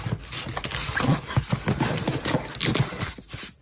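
Paper envelopes being handled, shuffled and stacked on a cardboard box: paper rustling with irregular knocks and taps, dying away near the end.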